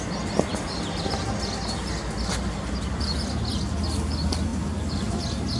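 Small birds chirping in quick, repeated high notes over a steady low rumble, with a couple of faint sharp clicks.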